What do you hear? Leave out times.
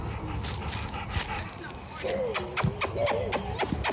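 Dogs whining and barking now and then.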